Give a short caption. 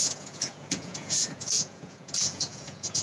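A small square of thin paper rustling and crackling in the hands as it is folded and creased, in a quick irregular string of short rustles.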